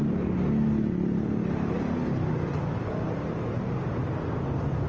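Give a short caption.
Street traffic: the steady, loud running of passing vehicle engines.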